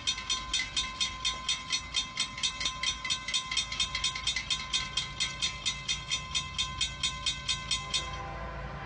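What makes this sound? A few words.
train horn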